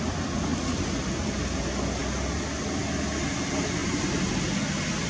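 Steady outdoor background noise: an even rushing hiss with a low rumble under it that eases off about three and a half seconds in.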